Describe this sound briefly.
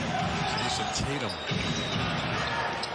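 A basketball being dribbled on a hardwood arena court, with the hall's crowd noise behind it and a TV commentator's voice over the top.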